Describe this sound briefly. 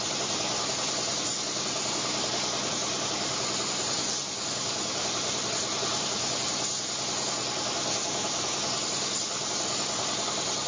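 Binks Model 7 siphon-feed spray gun with a 1.8 mm fluid tip spraying a wet coat of single-stage acrylic urethane at about 25 psi: a steady hiss of air and atomised paint.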